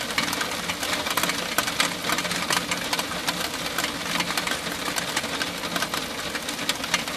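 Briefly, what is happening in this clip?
Heavy rain shower falling steadily, a dense patter of countless drops striking wet roof surfaces, with a faint steady low hum underneath.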